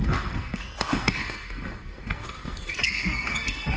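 Badminton rally in a sports hall: sharp racket strikes on the shuttlecock and court-shoe squeaks on the hall floor, with several hits in the first second and a half and short squeaks later on.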